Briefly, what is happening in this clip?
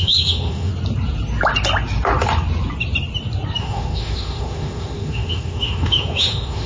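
Ducklings splashing and paddling in a plastic basin of water.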